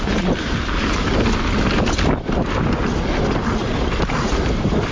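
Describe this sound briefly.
Wind buffeting a GoPro Hero 8's microphone during a fast mountain-bike descent, with the tyres rolling over a dirt trail and the 2020 Rocky Mountain Instinct BC's frequent clatter and knocks over roots and bumps.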